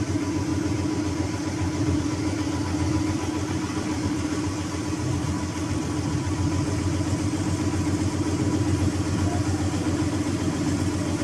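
Boat engine running at a steady pace, a continuous low drone. It cuts out for a split second near the end.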